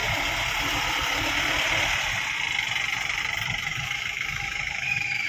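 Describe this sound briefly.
Vehicle engine idling steadily, heard from inside the cabin, with a continuous hiss of traffic noise.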